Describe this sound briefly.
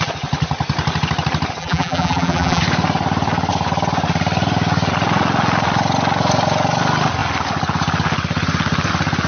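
Motorcycle engine running steadily under way, heard from the rider's own bike.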